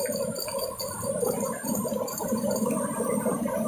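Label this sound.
water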